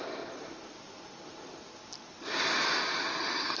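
One long, audible breath, starting a little past halfway through and lasting about a second and a half; fainter breath sounds come at the very start.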